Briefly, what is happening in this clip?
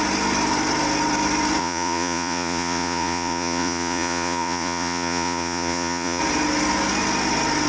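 CNC lathe's live-tool end mill spinning and cutting into a threaded steel tube: a steady machine whine made of several held tones.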